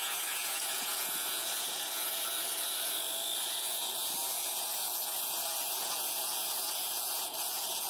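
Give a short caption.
Electric toothbrush running with a steady buzz while a capuchin monkey holds its head in his mouth, brushing and chewing on it.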